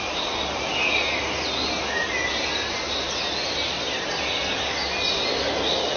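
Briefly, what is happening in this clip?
Tropical forest ambience: many birds calling in short, overlapping chirps over a steady background hiss.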